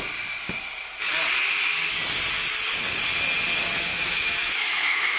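Makita handheld disc saw running and cutting into a PVC pipe near its end cap: a steady motor whine with grinding, which gets louder and fuller about a second in and then holds steady.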